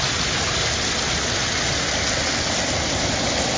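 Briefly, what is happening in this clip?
Rushing water of a mountain stream and small waterfall, a steady roar.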